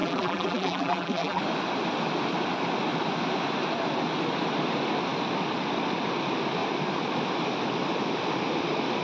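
Water rushing steadily over rock ledges in a small cascade, a constant loud splashing rush with no breaks.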